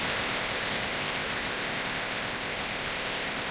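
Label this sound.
rain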